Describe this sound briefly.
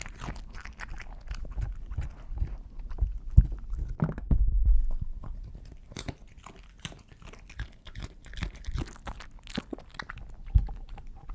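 A small dog eating close to the microphone: irregular wet chewing, licking and mouth clicks as it picks up cooked sweet potato, black beans and shredded cheese.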